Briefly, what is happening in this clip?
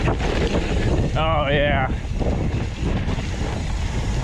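Mountain bike rolling fast down a rocky dirt trail.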